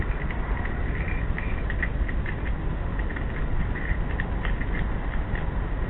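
Hedgehog eating from a plate: irregular small clicks and smacks of chewing, several a second, over the camera's steady hiss.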